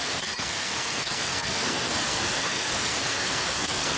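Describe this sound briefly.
Hypertherm plasma cutter torch cutting steel plate at a low amperage setting: a loud, steady hiss of the plasma arc and its air blast.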